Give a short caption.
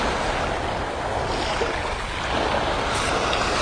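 Small Gulf waves washing onto a sandy shore.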